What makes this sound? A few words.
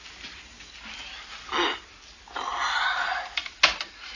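buzzer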